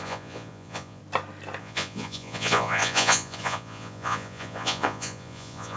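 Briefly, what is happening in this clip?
Light knocks and clicks of wooden pieces being handled and set down on a workbench.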